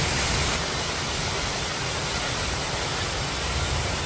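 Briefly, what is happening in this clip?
Steady rushing of a mountain stream, a continuous even hiss that changes tone abruptly a few times.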